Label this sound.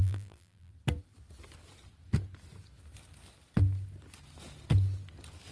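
digging spade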